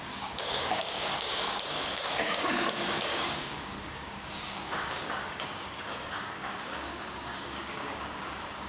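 Table tennis ball clicking rapidly back and forth off paddles and the table during a rally, with a short lull about four seconds in. A brief high squeak about six seconds in.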